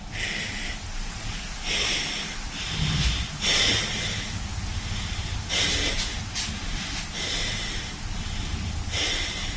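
A man breathing hard under strain while holding a forearm plank, with a noisy breath every one to two seconds.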